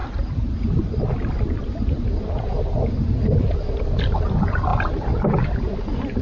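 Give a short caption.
Canoe being paddled: paddle strokes swishing through the water over a low steady hiss.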